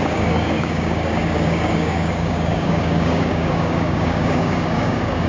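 Diesel farm tractor engine running at steady revs while pulling the sled, heard from far down the track.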